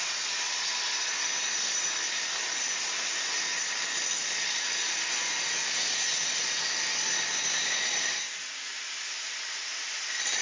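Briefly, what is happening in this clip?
Angle grinder with a cutting disc slicing through steel tubing, a loud, steady screech.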